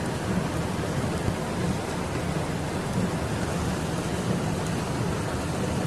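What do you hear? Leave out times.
Flash-flood torrent of muddy water rushing down a wadi channel: a steady, dense rush of water noise.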